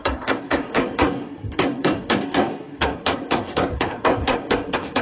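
Rapid hammer blows on the bare sheet-steel body shell of a Toyota AE86 Trueno, about four a second, each ringing briefly, as rusted metal is chopped out around small holes.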